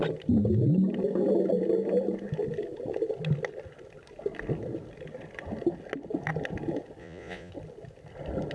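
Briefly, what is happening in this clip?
Muffled underwater sound picked up by a submerged camera while people snorkel: water moving and bubbling around the housing.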